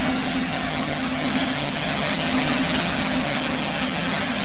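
Hurricane-force wind and rain beating on a vehicle, heard from inside the cabin as a steady, loud rush with a faint wavering howl.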